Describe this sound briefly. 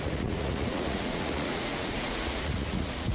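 Wind blowing over the microphone together with ocean surf: a steady rushing noise.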